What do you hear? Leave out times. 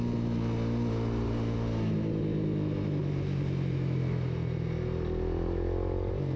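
Motorcycle engine running as the bike rides and slows: its pitch steps down.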